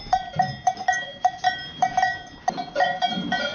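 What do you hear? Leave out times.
Metal tie chains clinking and rattling against steel stanchion pipes and the feed rail as tied dairy cows eat, a constant jangle of quick metallic clicks and ringing. The cows give a few low calls.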